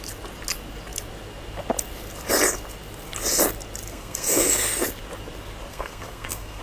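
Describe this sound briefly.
Close-miked eating: biting into and chewing spicy tripe-wrapped meat.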